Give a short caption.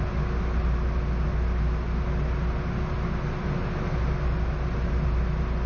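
Cabin sound of a Siemens S70 streetcar standing still: a steady low hum with one constant tone running through it.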